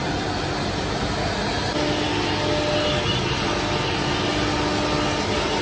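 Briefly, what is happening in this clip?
Chencan M1325AG CNC router with its spindle running and its bit routing grooves in a wooden sheet: a steady rushing noise with a faint hum held throughout.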